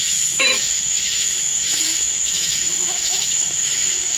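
Ghost-box (spirit box) output from a phone through a small portable speaker: a steady hiss of static with brief chopped voice fragments, one short falling burst about half a second in and faint wavering ones in the middle, which the investigators read as a spirit saying "Turn this off".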